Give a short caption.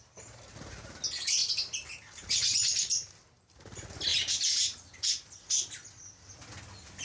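A group of lovebirds chattering in repeated bursts of shrill, high chirps, with wings flapping among them.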